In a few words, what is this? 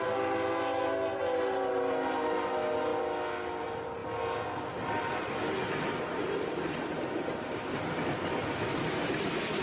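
freight train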